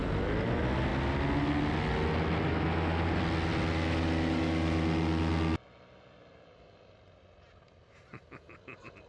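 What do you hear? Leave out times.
Paramotor engine and propeller running at close range, its pitch falling and rising with throttle changes.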